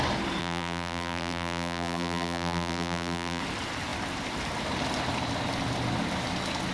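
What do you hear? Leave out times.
Steady rain falling on a wet street, with motor traffic passing through the water.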